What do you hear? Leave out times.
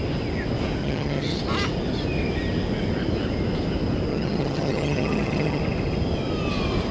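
Birds chirping and calling repeatedly over a steady low rushing outdoor background, with a constant thin high tone underneath.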